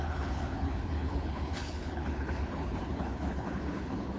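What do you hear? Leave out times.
Norfolk Southern freight train of gondola cars rolling past, its steel wheels running on the rails as a steady noise.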